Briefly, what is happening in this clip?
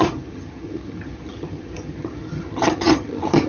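Small scissors cutting the plastic seal tape on a cardboard box.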